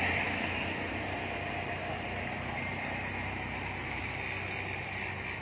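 Steady low engine rumble with a hiss over it, slowly fading.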